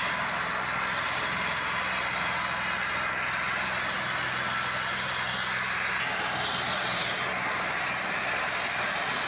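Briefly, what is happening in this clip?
Diesel farm tractor engines, a Massey Ferguson 385 and an orange Fiat, running hard and steady under heavy load as they haul a loaded sugarcane trolley through soft field soil.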